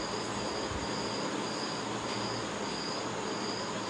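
Cricket chirping in an even rhythm, a little under two chirps a second, over a steady background hiss.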